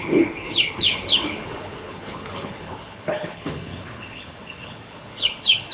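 A bird calling: three quick high chirps, each sweeping downward, about half a second in, then the same three-chirp call again near the end.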